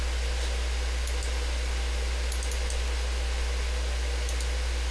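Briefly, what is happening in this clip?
Computer mouse clicking a few times, mostly in quick pairs, over a steady low electrical hum.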